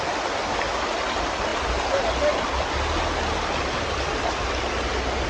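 Shallow, fast stream rushing over rocks: a steady, unbroken wash of water with a low rumble underneath.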